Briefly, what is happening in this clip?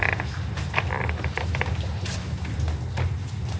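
Indoor arena ambience: a steady low hum, with a soft murmur of spectators and scattered small clicks and knocks.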